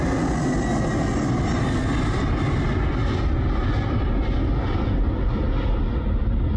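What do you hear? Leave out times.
Boeing 747-400 freighter's four jet engines at takeoff power as it climbs away just after liftoff.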